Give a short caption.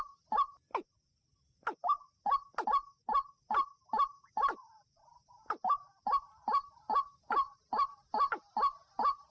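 Watercock and white-breasted waterhen calls played as a bird-lure recording.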